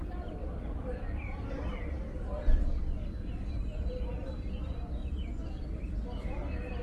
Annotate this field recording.
classroom sounds in the school yard